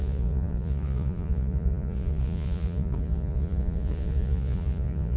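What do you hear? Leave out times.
Low, steady rumble of a car's engine and tyres on the road, heard from inside the cabin while driving slowly.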